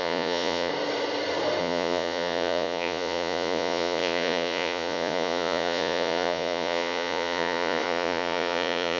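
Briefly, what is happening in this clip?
Radio-controlled Liebherr 946 scale hydraulic excavator working, a steady mechanical whine with several constant tones from its hydraulic pump and motors as it digs and loads soil.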